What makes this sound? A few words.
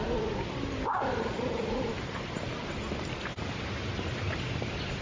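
dog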